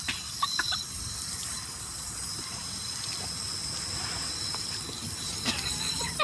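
Garden hose spraying a jet of water onto a dog and a stone patio: a steady hiss of spray. A few short, high squeaks come right at the end.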